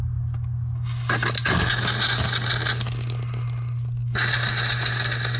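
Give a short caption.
Scraping and knocking of PVC condensate drain pipe and fittings being worked back together by hand.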